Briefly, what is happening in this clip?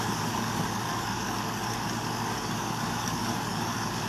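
A tractor-driven wheat thresher running steadily: the tractor's diesel engine working under load to turn the threshing drum, with a continuous mechanical drone.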